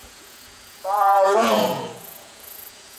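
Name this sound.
tiger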